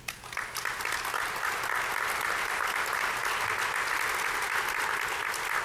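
An audience applauding, with one pair of hands standing out in a steady beat of about four claps a second.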